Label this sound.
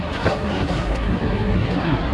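river water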